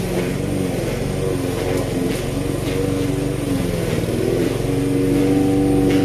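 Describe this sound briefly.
Petrol walk-behind lawn mower engine running as the mower is pushed across the grass.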